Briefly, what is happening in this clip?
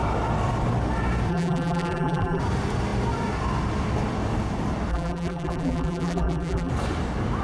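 Street traffic: vehicle engines running with a steady low rumble, with faint voices in the background.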